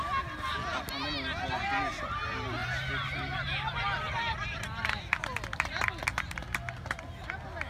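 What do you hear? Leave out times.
Distant shouts and chatter from youth soccer players and sideline spectators, many voices overlapping across an open field.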